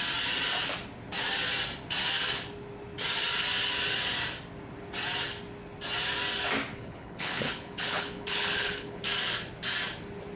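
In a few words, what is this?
RC car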